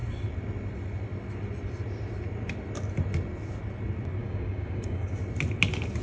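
Light clicks and taps of handling: a wooden slingshot frame cut from a paintbrush handle is set down on a tabletop and rubber tubing is handled. A few scattered clicks come about two and a half seconds in, and a quick cluster of sharper clicks near the end, over a faint steady low hum.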